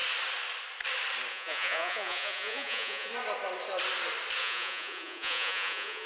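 Woodworking noise on a wooden game frame: a run of sudden, noisy strokes, roughly one a second, each fading before the next, with voices faint underneath.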